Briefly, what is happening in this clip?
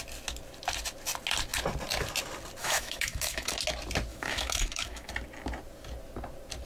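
Small plastic wheels and rubber tyres of a scale-model car kit being handled and fitted together.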